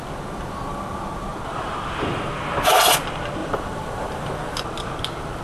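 Ratchet on a long extension working the thermostat flange bolts: a short rasping burst of ratcheting about halfway through, then a few light clicks near the end, over a steady low hum.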